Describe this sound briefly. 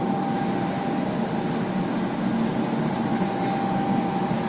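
Steady roar of a gas-fired glass furnace and its blowers, with a constant mid-pitched whine running through it.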